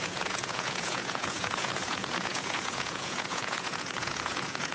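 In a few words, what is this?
rain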